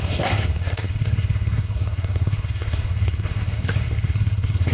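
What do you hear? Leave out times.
A small engine running steadily with a low, even throb, and a few light clicks and knocks over it.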